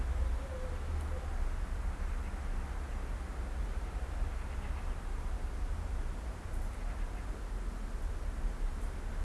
Atmosphere of a garden, Saint-Girons, France - Garden of an old house, St GIRONS, FRANCE.
Quiet atmosphere in the garden of an old house, in 6 avenue Galliéni, St Girons, France. Birds, and cars far away.